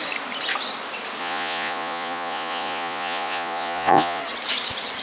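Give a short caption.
Insects buzzing in short, high-pitched bursts of rapid pulses, over and over.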